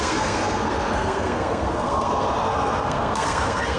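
Badminton racket striking a shuttlecock: one sharp crack about three seconds in, with a fainter hit a little before it. Underneath is a steady background of voices.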